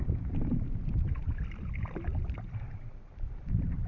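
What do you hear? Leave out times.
Wind noise on the microphone over water splashing around a canoe in choppy lake water.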